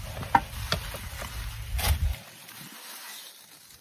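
Soil and hosta leaves rustling as gloved hands set a hosta clump into a planting hole, with a few sharp ticks about half a second, one second and two seconds in. A low rumble runs under it and stops a little past two seconds in.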